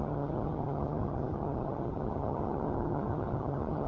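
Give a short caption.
Single-engine amphibious floatplane flying past on approach: a steady engine and propeller drone with no change in pitch, mixed with wind rumble on the microphone.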